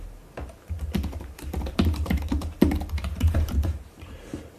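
Typing on a computer keyboard: a quick run of key clicks that pauses briefly within the first second and stops about four seconds in.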